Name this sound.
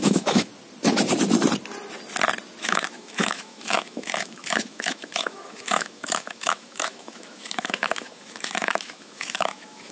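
scissors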